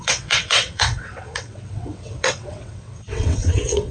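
Metal spoon tapping and scraping against a stainless-steel mixer jar while blended carrot puree is scraped out into a bowl: a quick run of sharp taps in the first second, a couple more later, then quiet.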